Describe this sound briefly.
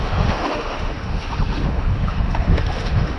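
Wind buffeting the microphone over the steady wash of the sea and surf.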